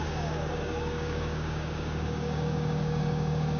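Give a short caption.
Steady engine hum of the mobile module-assembly robot's carrier running at idle.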